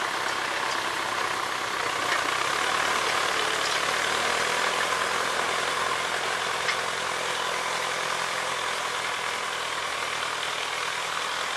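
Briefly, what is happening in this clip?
Farm tractor engine running steadily under load while pulling a mounted plough through the soil.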